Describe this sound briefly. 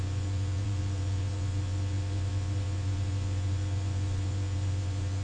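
A steady, unchanging low electrical hum over faint hiss, typical of mains hum picked up in the recording chain.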